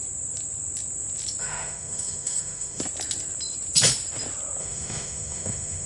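A steady high-pitched drone of insects, with scattered light crunches of footsteps in dry leaf litter and one loud thump about three and a half seconds in.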